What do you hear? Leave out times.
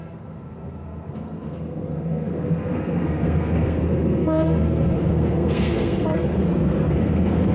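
Hyundai Rotem diesel multiple unit of the Philippine National Railways sounding its horn in short toots.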